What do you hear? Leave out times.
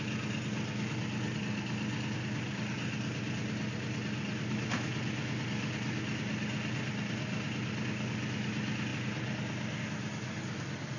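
347 small-block Ford V8 stroker in a Ford Ranger trophy truck, running on a chassis dyno. It runs steadily at a low speed.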